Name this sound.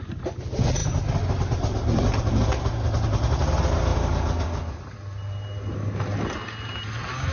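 snowmobile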